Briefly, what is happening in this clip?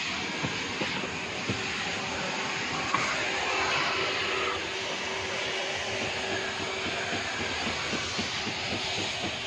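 Vacuum cleaner running, a steady airy hiss over a constant hum, as the interior is vacuumed.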